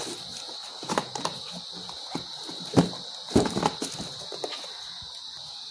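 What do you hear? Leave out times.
Irregular knocks and taps of small cardboard boxes and parts being picked up and set down on a metal amplifier cabinet and table.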